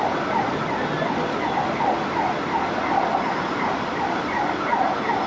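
Street ambience: a steady hum of traffic and city noise with a short falling chirp repeated about three times a second.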